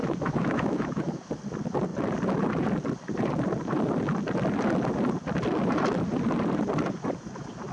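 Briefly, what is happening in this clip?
Strong wind blowing across the camera's microphone: a loud, continuous rumbling rush with a few short lulls.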